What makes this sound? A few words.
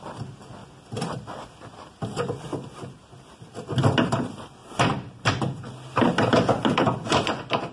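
control arm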